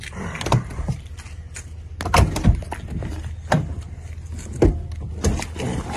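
Pickup truck door handle being pulled again and again, the latch clacking sharply about six times without the door opening: the truck's doors are locked.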